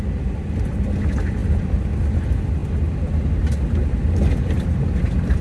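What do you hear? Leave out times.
Van driving on a gravel road bed: a steady low rumble of engine and tyres on gravel, with a few faint ticks.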